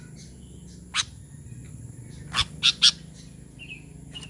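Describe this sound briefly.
Sooty-headed bulbul (kutilang) giving short, sharp chip calls at irregular intervals, often in quick pairs or threes, over a faint steady low hum.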